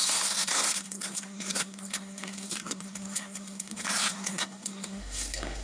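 Plastic mailer bag crinkling and rustling as it is torn open and handled, densest in the first second, then lighter scattered rustles and clicks.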